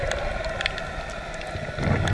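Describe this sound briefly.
Underwater sound picked up by a camera on a coral reef.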